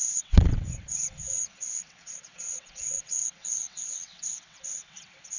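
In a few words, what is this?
insect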